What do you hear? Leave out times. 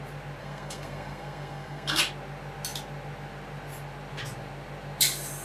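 Metal spatulas scraping and tapping on a rolled-ice-cream cold plate: a few short strokes.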